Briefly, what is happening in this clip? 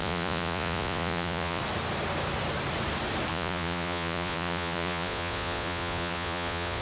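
Steady rain falling.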